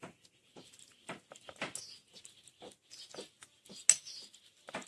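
Metal ladle knocking and scraping against a ceramic bowl while curry is served, a string of soft irregular clicks and taps, a little louder about four and five seconds in.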